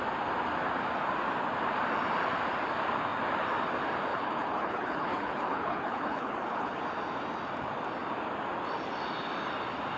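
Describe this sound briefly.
Diesel engineering train running slowly across pointwork: a steady rumble of engine and wheels.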